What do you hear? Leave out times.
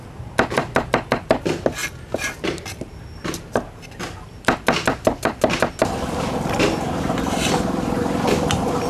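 Cleaver chopping shallots on a wooden chopping block.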